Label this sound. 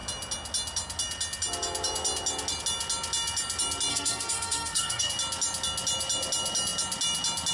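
train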